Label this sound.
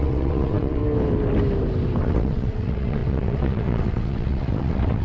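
e-bike motor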